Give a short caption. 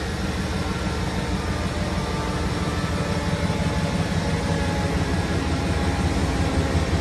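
Norfolk Southern diesel-electric freight locomotive idling at a standstill: a steady low engine rumble that grows gradually louder.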